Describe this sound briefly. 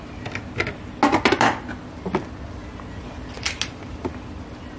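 Scattered clicks, taps and light scrapes of a small metal hand tool and plastic parts being worked on a 3D-printed RC car chassis, with a few louder clusters of clattering knocks, over a faint steady hum.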